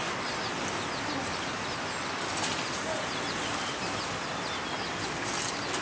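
Small birds chirping in the background over a steady outdoor hiss, with a few soft clicks about two and a half and five and a half seconds in.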